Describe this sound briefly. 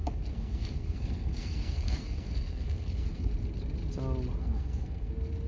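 A passenger ferry's engines running under way, with a deep steady rumble and a drone that slowly rises and falls in pitch as the ferry pulls away and turns.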